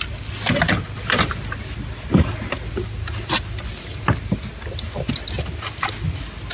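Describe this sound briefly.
About half a dozen sharp metallic clinks and knocks at irregular intervals over a steady low hum.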